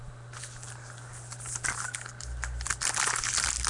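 Foil wrapper of a baseball card pack crinkling as it is handled and torn open, faint at first, then loud and crackly from about three seconds in.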